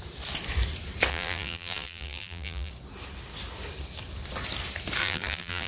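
Small dog scrabbling and rubbing along a tile floor: claws clicking and scuffing on the tiles in scattered bursts.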